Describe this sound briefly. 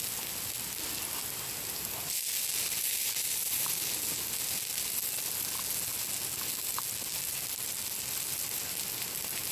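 Steaks sizzling on a wire grill over campfire coals, a steady hiss with scattered crackling pops.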